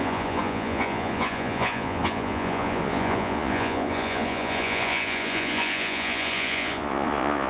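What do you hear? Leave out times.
Class 43 HST diesel train running into the station over curved track, its wheels squealing on the curves. The coaches clatter past over the rail joints.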